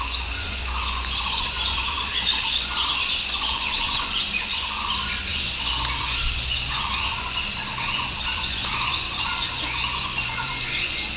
桃米巷, Puli Township - Birdsong
Birdsong, Chicken sounds
Nantou County, Puli Township, 桃米巷11號